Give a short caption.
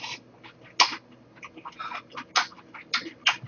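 Close-up eating sounds of a bowl of kong-guksu (noodles in cold soy-milk broth): slurping noodles and broth, with many short wet clicks and smacks of chewing.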